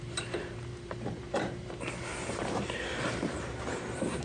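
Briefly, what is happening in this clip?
Hands fitting a bolt into the foot-ottoman mounting bracket of an Osaki OS-4000LS massage chair: scattered clicks and knocks of the parts, with rubbing and rustling of the upholstery.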